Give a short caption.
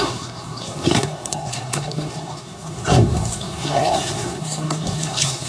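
Metal knocks and scraping as a Colt Diesel truck's rebuilt differential carrier is worked by hand into the rear axle housing.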